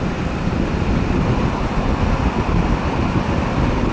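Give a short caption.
Wind rushing over the camera microphone on a moving motorcycle.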